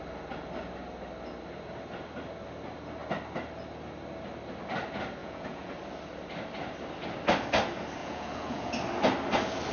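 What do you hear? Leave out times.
Seibu 3000 series electric train pulling into a station, its wheels clicking over rail joints over a running rumble, with a falling whine as it slows.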